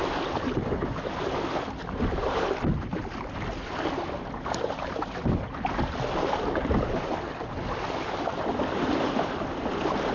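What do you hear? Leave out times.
Sea kayak being paddled through open water.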